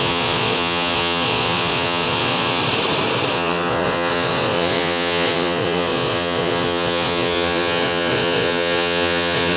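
Single-engine skydiving jump plane running on the ground during a quick turnaround, a steady even engine noise with a faint steady whine in it.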